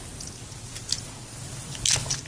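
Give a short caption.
A cat dunking a soft toy mouse in a stainless steel water bowl.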